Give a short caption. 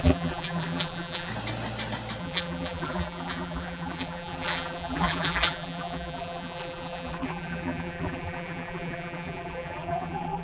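Volvo EC140DL crawler excavator's diesel engine running steadily as it digs wet pond mud.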